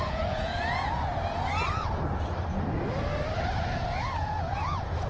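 A 5-inch FPV freestyle quadcopter's Hyperlite 2207 2522kv brushless motors and propellers whining, the pitch swooping up and down as the throttle changes through a backflip and half roll, dropping low about three seconds in and climbing back.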